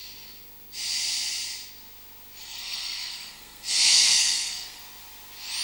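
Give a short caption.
A person breathing slowly and deeply.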